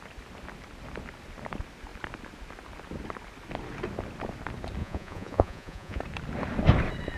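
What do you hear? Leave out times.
Close handling noise from fighting a hooked bass on a rod and reel in a kayak: irregular clicks, taps and rustles.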